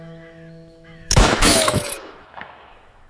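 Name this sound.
gunshot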